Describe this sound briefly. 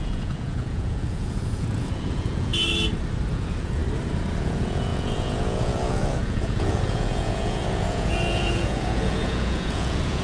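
Congested road traffic heard from a motorcycle: a steady low rumble of engines and road noise.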